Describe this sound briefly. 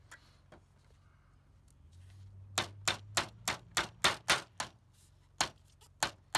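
Hammer tapping small finishing nails into the wooden top bar of a Langstroth beehive frame. Three quick strikes.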